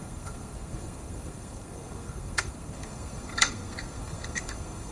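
Small metallic clicks of an Allen key working the set screw in the chrome wall bracket of an Ikea Voxnan shelf rail, to unscrew the bracket. A few scattered ticks, with a sharper click about two and a half seconds in and the loudest about a second later, over a low steady room hum.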